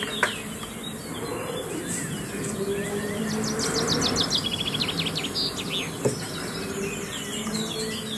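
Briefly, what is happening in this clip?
A flying insect buzzing, its pitch wandering up and down.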